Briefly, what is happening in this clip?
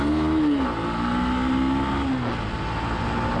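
Yamaha Exciter motorcycle's single-cylinder four-stroke engine running steadily.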